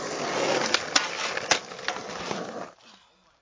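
Skateboard wheels rolling loudly over rough asphalt, broken by several sharp clacks, with the rolling cutting off about two and a half seconds in.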